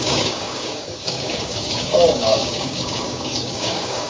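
Water running from a handheld shower head and splashing steadily into a bathtub.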